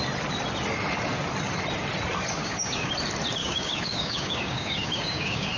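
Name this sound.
gull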